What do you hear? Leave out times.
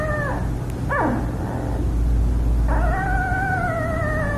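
Nine-day-old puppies crying: many short, high, mewing whines that rise and fall, one after another.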